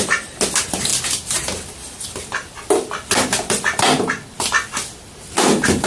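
A duck pecking at food held in a cat's paw: a string of short, irregular snaps and clicks, the loudest near the end.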